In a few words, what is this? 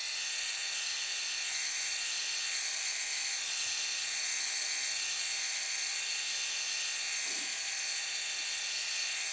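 tattoo machine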